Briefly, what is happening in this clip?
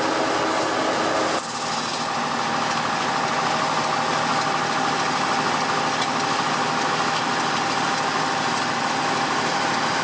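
The converted Agrifac ZA-215 beet harvester's engine running steadily under load while the Forigo power harrow beneath it churns the soil. The sound shifts abruptly a few times.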